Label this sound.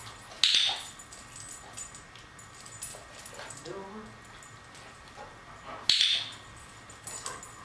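clicker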